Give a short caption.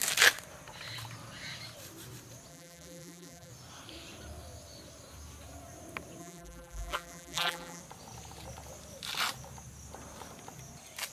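Red amaranth stems snapping and leaves rustling as they are stripped and cut by hand over a steel bowl.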